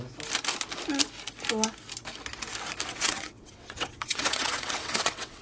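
Paper food liner crinkling and rustling, with irregular light clicks of tongs and a disposable takeout box being handled as a bread roll is packed into it.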